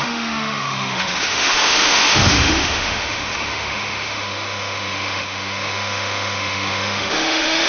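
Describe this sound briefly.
Onboard sound of a Formula 1 car's turbo V6 engine changing up through the gears.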